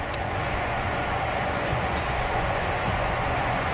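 Steady outdoor background noise, a low rumble with a hiss over it, with a few faint ticks.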